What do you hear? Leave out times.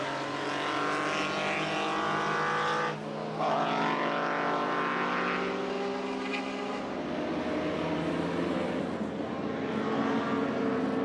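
Group 2 touring-car engines revving up and down through gear changes as several cars pass at racing speed, their notes overlapping; a Ford Capri RS 3100's 3.4-litre Cosworth GAA V6 is among them.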